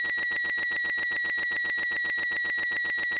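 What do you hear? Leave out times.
A boy's high-pitched squeal drawn out into one unbroken, steady tone, shrill like an alarm, with no breath or change in pitch.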